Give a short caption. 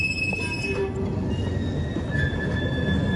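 Steel freight gondola cars rolling slowly past, their wheels squealing on the rails over a low rumble.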